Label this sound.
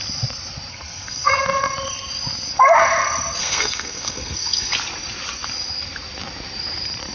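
dog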